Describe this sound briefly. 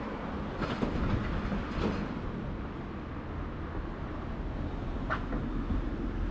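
Busy city street ambience.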